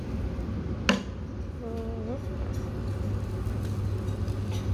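Cooking at an omelette station: one sharp knock about a second in, from the frying pan and spatula being handled, over a steady low hum. A brief hummed voice sound comes around two seconds in.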